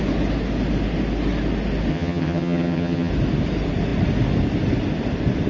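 Container freight train's wagons rolling along the track as it moves away, a steady rumble.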